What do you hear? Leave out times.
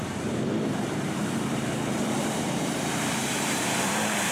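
ATV engines revving hard and steadily, rising and falling as the quads plough through a mud bog pit.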